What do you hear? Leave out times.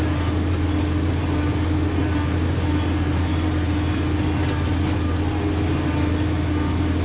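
New Holland tractor's diesel engine running at a steady working speed, heard from inside the cab, while it works a field with a mounted fertiliser spreader. It is a constant low drone with a steady higher hum over it and no change in engine speed.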